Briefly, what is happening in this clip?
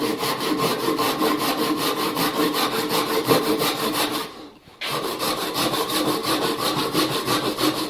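Ryoba Japanese pull saw cross-cutting a pine bench leg by hand: a steady run of rapid rasping strokes.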